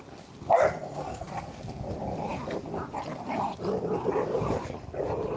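Two small dogs growling continuously as they tug and wrestle over a toy in play, with one sharp, loud cry from one of them about a second in.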